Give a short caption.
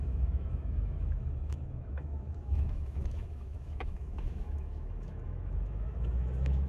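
Steady low rumble of a car driving along a street, engine and road noise heard from inside the cabin, with a few faint clicks.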